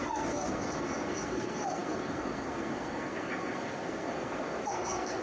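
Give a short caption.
A dog barking.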